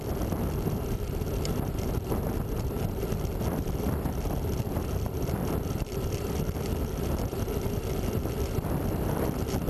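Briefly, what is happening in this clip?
Steady wind noise on the microphone of a camera riding on a moving bicycle, mixed with tyre rumble on the asphalt.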